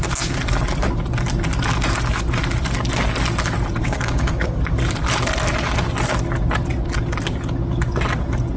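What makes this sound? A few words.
handling noise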